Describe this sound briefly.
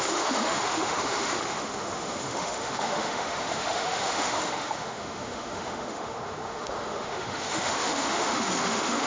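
Sea waves washing and lapping at a rocky shore.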